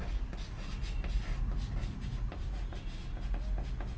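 Chalk writing on a chalkboard: a run of short scratchy strokes as words are written out, over a steady low hum.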